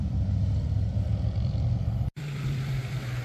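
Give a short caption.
Motorcycles passing on a winding mountain road, in several short cuts. First a single motorcycle comes through a bend and accelerates past.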